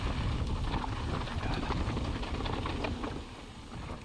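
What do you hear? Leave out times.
Mountain bike riding down a dirt singletrack: wind on the microphone over the rumble of knobby tyres on dirt and loose rock, with many small clicks and knocks as the bike rattles over bumps.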